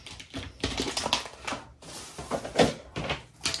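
Hands handling a burlap wreath and craft materials on a table: an irregular string of light clicks, taps and rustles.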